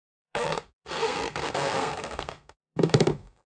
Sound effects > Human sounds and actions
Creaky Floorboards
A recording of squeaky and creaking floorboards. A lengthier recording was edited down into useful fragments and in this sound file they have been placed end-to-end with a short silence between each, facilitating easy editing down to just the bits that are most suitable to you. Recorded using a pair of Sennheiser MKH8040s in XY configuration.
footsteps, creak, floorboards, creaking, floor, squeak